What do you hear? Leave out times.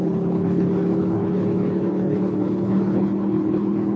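Chevrolet Camaro SS's 6.2-litre V8 heard from inside the cabin at motorway speed.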